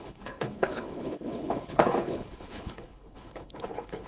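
Rustling and a few scattered knocks in a small room, the loudest knock about two seconds in.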